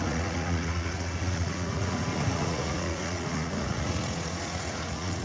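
Several compact four-cylinder stock cars' engines running and revving together, a continuous engine din whose pitch rises and falls.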